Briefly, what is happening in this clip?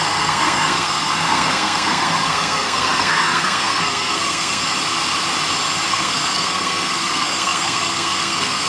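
1990 Hoover Compact Exclusive 800 (S3600) cylinder vacuum cleaner running steadily, its motor whining over the rush of suction as the wand is worked over carpet. The sound swells a little a few times as the floor tool moves.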